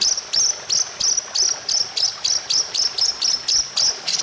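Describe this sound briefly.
Songbird singing a masteran of fast 'tembakan' phrases.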